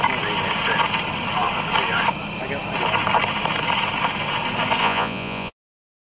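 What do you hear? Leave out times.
Police scanner radio: a steady hiss with short, tinny bursts of unclear radio voice traffic.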